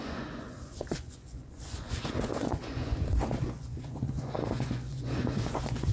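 Work gloves with leather palms being pulled onto the hands: irregular rustling and scuffing of the glove material and jacket sleeves, with small clicks. A low steady hum joins about three and a half seconds in.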